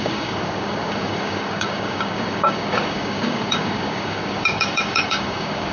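Spoon clinking against a brass mortar as ground walnuts are scooped out: a few scattered light clinks, then a quick run of five ringing clinks near the end.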